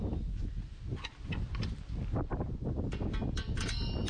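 Wind buffeting the microphone, with a scatter of sharp metallic clicks and scrapes as a brake spring tool stretches a drum-brake return spring over the top anchor pin. Near the end there is a short high metallic ring.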